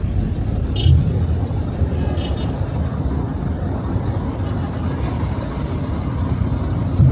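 Road traffic of trucks and cars: a steady low rumble, with two brief low thumps, one about a second in and one near the end.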